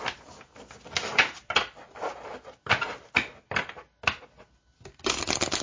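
A deck of Psychic Tarot for the Heart oracle cards in standard Hay House cardstock being handled and shuffled. First come scattered slides and taps as the deck is split. Near the end a riffle shuffle gives a fast run of card-edge clicks.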